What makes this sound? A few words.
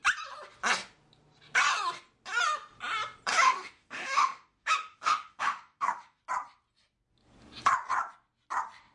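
dog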